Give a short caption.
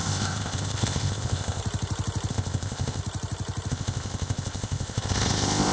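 Yamaha SR400's air-cooled single-cylinder four-stroke engine running through a megaphone slip-on silencer.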